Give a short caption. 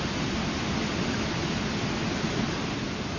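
Brooks Falls, a low waterfall on the Brooks River, and the rapids below it, making a deep, steady rush of water.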